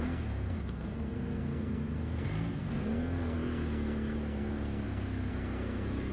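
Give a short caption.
ATV engine running under throttle, its pitch rising and falling again and again as the rider revs on and off.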